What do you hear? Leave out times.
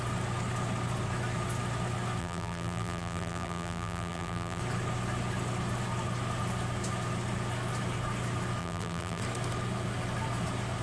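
Steady hum of running aquarium equipment, with an even hiss and a faint steady whine over it, unchanging throughout.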